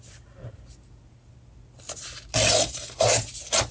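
Paper torn along a ruler's edge in three short rips: a longer one about two and a half seconds in, then two quick ones within the next second.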